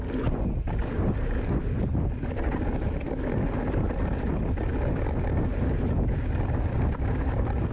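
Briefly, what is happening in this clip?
Mountain bike descending a dirt trail at speed: steady wind buffeting the camera microphone, with tyre noise and the bike rattling over bumps.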